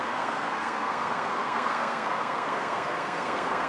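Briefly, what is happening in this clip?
Steady outdoor traffic noise.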